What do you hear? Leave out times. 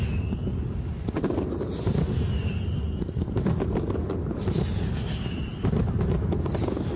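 Mascletà firework barrage: a dense, continuous rumble and crackle of firecrackers and bangs.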